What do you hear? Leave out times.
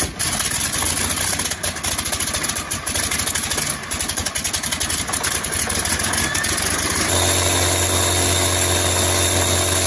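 Daimler-Benz DB 605 inverted V12 aero engine on a test stand starting up.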